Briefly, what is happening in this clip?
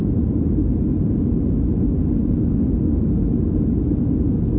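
Steady low rumble of a Boeing 737-800's CFM56-7B jet engines and rushing airflow, heard inside the passenger cabin during the climb after takeoff, with a faint steady high tone over it.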